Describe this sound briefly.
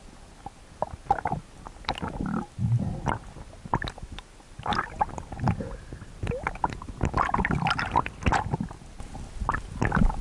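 Underwater handling noise heard through an action camera's waterproof housing: irregular sharp clicks and knocks from the diver's hands and gear, with low rumbles in between.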